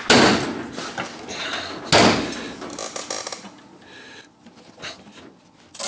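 Two sharp knocks on sheet metal, about two seconds apart, as the front end of a new steel sill panel is knocked into place against the car body, each ringing briefly. A few fainter clunks follow near the end.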